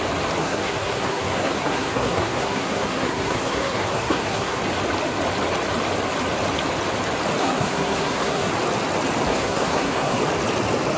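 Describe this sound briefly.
Fast, shallow mountain creek rushing over rocks: a steady wash of running water.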